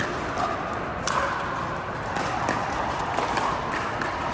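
Pickleball paddles striking a hard plastic ball in a rally: sharp pops about a second apart, echoing in a large indoor hall over steady background noise.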